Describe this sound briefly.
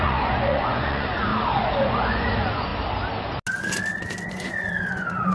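Emergency vehicle siren wailing.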